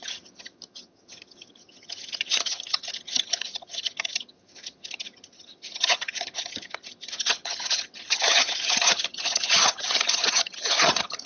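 The wrapper of a trading card pack being torn open and crinkled by hand, in irregular crackling bursts that grow busier and louder in the second half.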